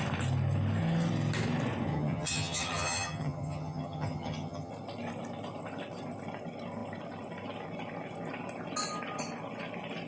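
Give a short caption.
A steel ladle stirring grated carrots cooking in milk in a metal pan, scraping and clinking against the pan.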